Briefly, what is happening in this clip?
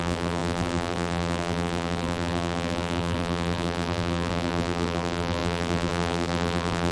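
Atlantic surf breaking and washing up a sandy beach: a steady rushing roar of waves with no pauses.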